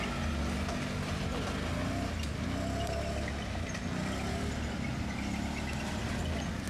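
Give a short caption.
Quad bike (ATV) engine revving hard, its pitch rising and falling again and again as the rider accelerates and eases off.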